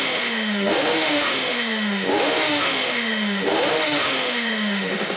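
Yamaha RX-King two-stroke single-cylinder engine with an aftermarket telo-style racing exhaust, revved in four quick throttle blips about a second and a half apart. Each one rises sharply and then falls back toward idle.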